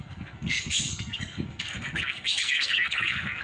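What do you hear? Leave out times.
A flock of budgerigars chattering with overlapping chirps and squawks, with wings fluttering as birds hop and fly between perches.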